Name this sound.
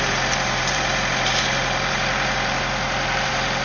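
construction equipment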